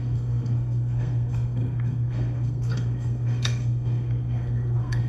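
A few sharp clicks of a fork against a metal plate while eating, the loudest about three and a half seconds in, over a steady low hum.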